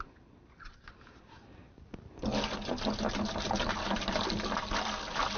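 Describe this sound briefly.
White vinegar poured from a plastic gallon jug into a plastic bucket.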